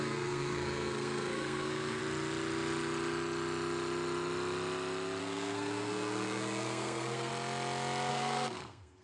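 A pull truck's engine runs hard as the truck drags a weight-transfer sled down the track. Its pitch climbs gradually through the second half, then cuts off suddenly near the end.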